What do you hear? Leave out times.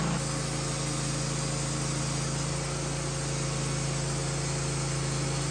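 Wood-Mizer LT15 portable band sawmill running steadily, its band blade cutting through a cedar log.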